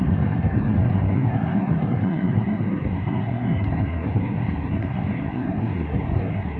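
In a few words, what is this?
car road noise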